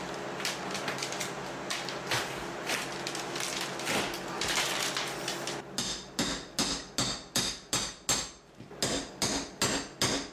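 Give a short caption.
Drywall being pulled and broken away at a wall edge, with irregular crackling and scraping.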